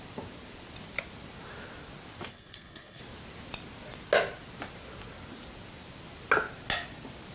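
Metal kitchen tongs clicking and seared chunks of beef being set down into a slow cooker crock: scattered light clicks and taps, with louder knocks about four and six and a half seconds in.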